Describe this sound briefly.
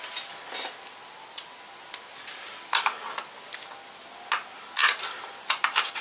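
Hand tools clicking and clinking against metal as the front sprocket cover bolts are turned in with an Allen key.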